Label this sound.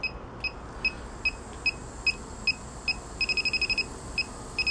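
leak detector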